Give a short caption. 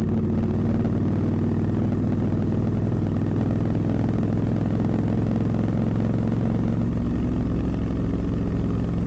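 Triumph Scrambler 1200 XC's 1200 cc parallel-twin engine running steadily at cruising speed, heard from the rider's seat.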